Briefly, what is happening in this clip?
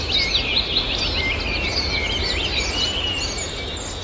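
A dense chorus of songbirds, with many overlapping chirps and trills over a hiss of background noise.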